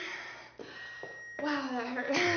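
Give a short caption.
Soft thuds of feet landing on the floor during jump squats.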